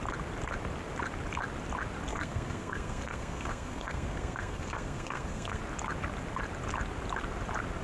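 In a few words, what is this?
puma drinking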